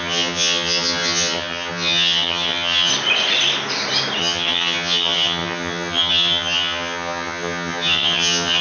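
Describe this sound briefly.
Many caged budgerigars chattering and chirping at once, a continuous overlapping mix of warbles and squawks. A steady low hum runs underneath.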